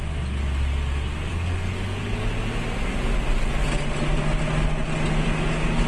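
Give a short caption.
Logging truck's engine running, heard from inside the cab on a rough dirt road.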